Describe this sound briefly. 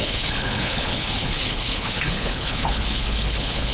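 A whiteboard being wiped with an eraser: continuous, even rubbing across the board's surface as marker is erased.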